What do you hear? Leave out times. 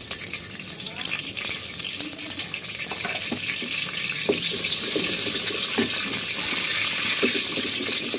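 Bay leaves frying in hot oil.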